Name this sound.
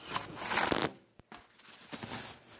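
handling noise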